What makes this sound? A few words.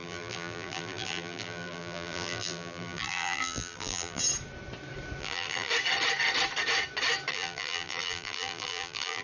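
horseshoe scraping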